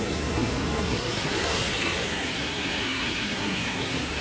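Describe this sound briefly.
Road traffic: motor vehicle engines running and passing, their notes shifting and overlapping over a steady din.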